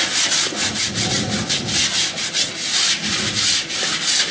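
Painting medium being rubbed over a stretched canvas in quick back-and-forth strokes, a dry rhythmic scrubbing hiss: the canvas is being oiled out before the next layer of paint.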